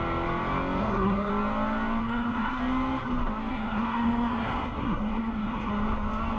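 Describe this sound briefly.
Rally car's engine heard from inside the cabin, its note rising and falling over and over with the gear changes and throttle, over steady road noise.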